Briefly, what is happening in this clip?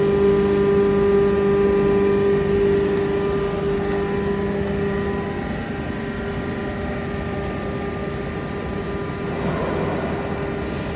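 Steady hum of the double-action scrap baler's hydraulic power pack, its electric motor and pump running without load.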